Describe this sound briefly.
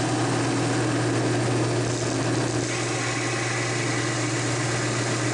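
Delta 6-inch belt sander running steadily with a motor hum.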